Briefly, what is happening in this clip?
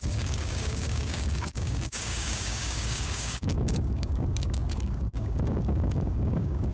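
Hissing and sizzling of stuffed crab shells cooking on a hot stone slab, in short pieces that cut off abruptly.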